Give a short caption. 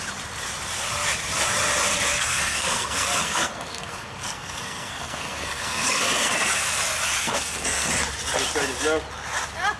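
Radio-controlled monster truck driving through mud.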